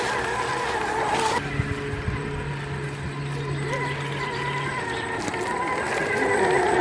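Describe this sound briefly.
Traxxas X-Maxx electric RC monster truck's motor and drivetrain whining, the pitch rising and falling as it speeds up and slows down.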